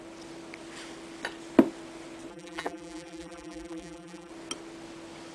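A few sharp clicks and knocks of kitchenware being handled, four in all, the loudest a little over one and a half seconds in, over a steady low hum.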